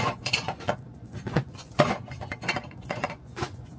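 Household items clinking and knocking together as they are handled and unpacked, in an irregular run of sharp clicks and clatters.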